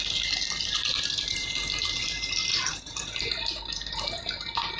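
Bread-crumbed chicken patties deep-frying in hot oil in a kadai, just turned over: a steady sizzle with many small crackles and pops.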